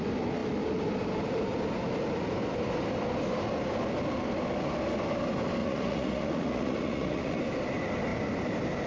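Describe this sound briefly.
Tokyo Metro 18000 series subway train running, heard from inside the car: a loud, steady rumble of wheels on rail with humming tones that drift slowly up and down in pitch as the speed changes.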